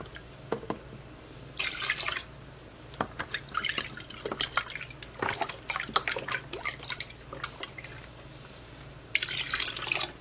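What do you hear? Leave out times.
Chicken stock being poured cup by cup into a pot of diced potatoes and vegetables: liquid splashing and dripping.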